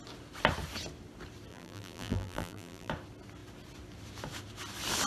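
Cotton sheet-fabric strips rustling and brushing as they are woven over and under the warp on a frame loom, with a few soft knocks. Near the end a longer rising swish of fabric stops abruptly.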